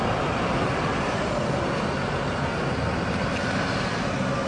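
Steady city street traffic noise: an even rumble and hiss with no distinct events.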